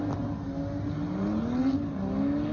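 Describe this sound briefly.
Drift cars' engines revving hard, the pitch climbing and dropping again and again with the throttle.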